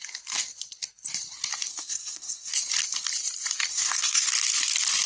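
Yellow parcel envelope being torn open and crinkled by hand: scattered sharp crackles, then a denser stretch of tearing and rustling in the second half.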